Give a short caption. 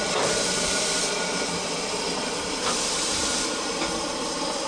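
LMS Ivatt Class 2MT 2-6-0 steam locomotive standing at the platform, simmering with a steady hiss of steam.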